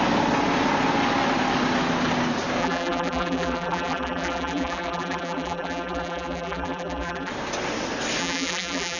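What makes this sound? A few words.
truck engine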